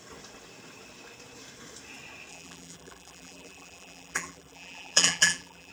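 A metal spoon stirring beans in a stainless steel pot, clinking sharply against the pot four times in the second half, over a faint steady hiss.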